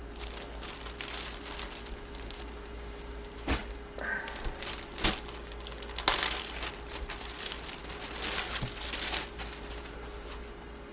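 Clear plastic bag crinkling and rustling in irregular bursts as a folded football jersey is handled in and out of it, loudest around the middle, over a faint steady hum.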